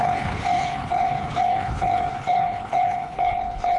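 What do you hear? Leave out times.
Birds chirping.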